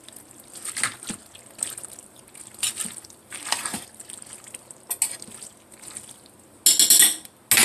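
A utensil stirring egg noodles and shredded chicken in the juice in a Crock-Pot's stoneware crock. There are wet squelches and short scrapes and clinks against the crock about once a second, then two louder clatters near the end.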